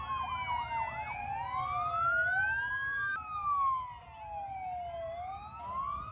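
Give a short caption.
Several emergency-vehicle sirens from passing fire engines and a police car, sounding together: slow rising and falling wails overlapping.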